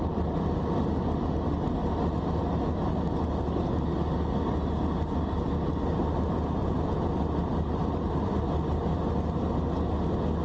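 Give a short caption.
Steady cabin noise of an Airbus A320 climbing: the drone of its CFM56 turbofan engines at climb thrust mixed with the rush of air past the fuselage, a constant low rumble that does not change.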